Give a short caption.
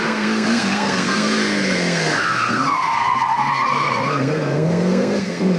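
Rally car engine revving hard, rising and falling in pitch through gear changes as the car drives through a bend.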